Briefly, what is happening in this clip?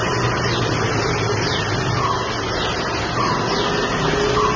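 Steady outdoor background of low hum and rumble.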